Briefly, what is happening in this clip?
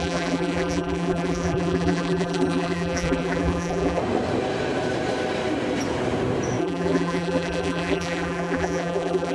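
BNSF freight train of enclosed autorack cars passing at close range, its wheels giving a loud, steady rumble and clatter on the rails, with thin high squealing tones from the wheels coming and going.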